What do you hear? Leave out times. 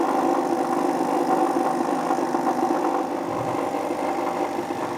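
Lelit Grace PL81T espresso machine's vibratory pump humming steadily under load as it pushes hot water through the coffee puck during a shot extraction.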